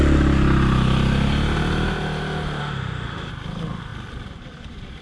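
Motorcycle engine running as the bike pulls away up a dirt road, its sound loud at first and fading away into the distance over the following few seconds.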